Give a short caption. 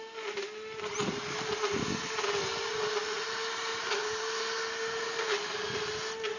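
Corded electric hedge trimmer running as it cuts into a bush, a steady motor whine whose pitch sags and wobbles as the blades take the load.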